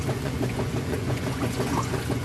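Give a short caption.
Kenmore top-loading washing machine running a hot-water heavy-duty cycle: a steady motor hum under the churning and splashing of the water in the tub.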